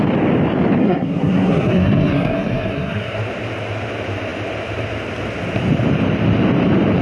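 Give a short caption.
Rushing air buffeting a microphone swinging at speed on a canyon swing rope, a steady roar that eases a little mid-way and builds again.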